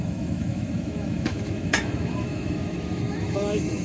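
A steady low rumble, with two sharp clicks about one and a half and two seconds in.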